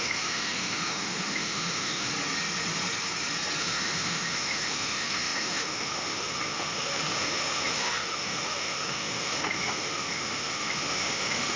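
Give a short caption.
Large belt-driven vertical band saw running and ripping a long timber slab lengthwise. A loud, steady hiss of the blade through the wood, with a thin high whine.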